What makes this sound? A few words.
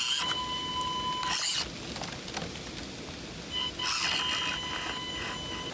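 RC car motor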